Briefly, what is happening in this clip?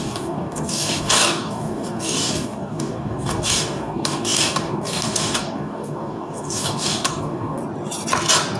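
Kitchen knife slicing and dicing a green bell pepper on a cutting board.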